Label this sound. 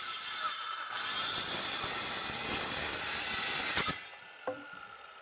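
power saw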